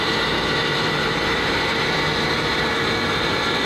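Steady electric motor whine, several steady tones over an even hiss, as the power lift raises the boat's engine hatch and rear seat.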